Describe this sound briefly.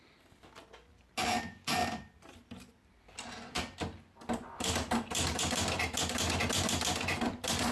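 Olivetti Lettera 25 manual portable typewriter.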